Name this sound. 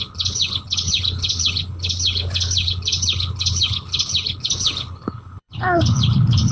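bird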